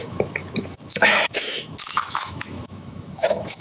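Close-miked eating sounds: a mouth chewing and biting into food, with loud, hissy wet bursts about a second in and again near the end.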